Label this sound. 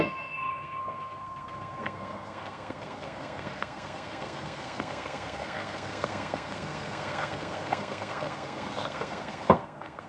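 metal clang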